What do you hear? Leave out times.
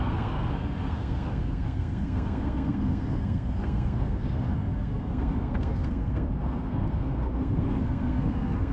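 Wind buffeting a bike-mounted GoPro Hero 10's microphone as a fat bike rolls fast down groomed snow at about 20 mph, with the fat tyres' rolling noise underneath.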